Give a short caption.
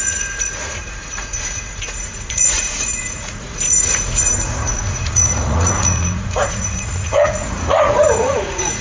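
Brass bell on a bull's neck clanking as the bull walks.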